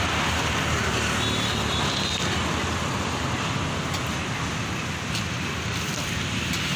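Steady street traffic noise, with a few faint clicks of a steel ladle against a steel pot as curry is served.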